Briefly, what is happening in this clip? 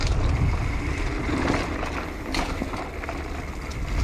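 Mountain bike descending a dirt trail at race pace, picked up by its on-board action camera: a steady rumble of tyres on dirt with scattered clicks and rattles from the bike over bumps.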